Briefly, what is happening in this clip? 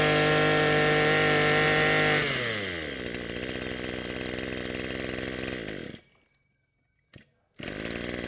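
Small two-stroke brush cutter engine running at high throttle.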